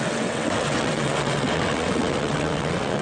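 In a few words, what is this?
tractor engine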